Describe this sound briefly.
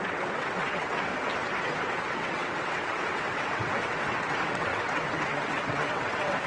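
A concert hall audience applauding steadily after an orchestral performance.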